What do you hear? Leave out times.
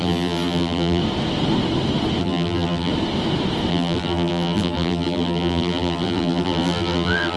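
Steady cabin noise of a Boeing 767-300 in descent, heard from a window seat by the wing: an even rush of engine and airflow with a constant hum.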